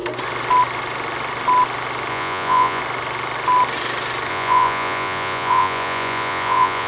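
Film-leader countdown beeps: a short, high beep once a second, seven times, over a steady hiss and a low hum. It opens with a click.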